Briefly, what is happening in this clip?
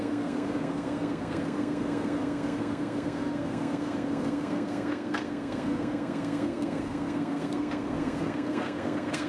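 JCB 3DX backhoe loader's four-cylinder diesel engine running steadily with a constant hum while the backhoe bucket works the soil.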